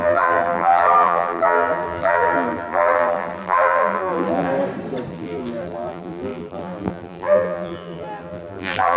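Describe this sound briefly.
Dogs barking and yipping over and over in long bouts.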